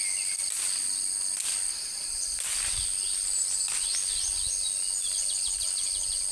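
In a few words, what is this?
rooster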